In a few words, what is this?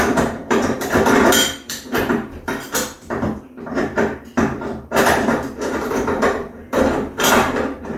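door handle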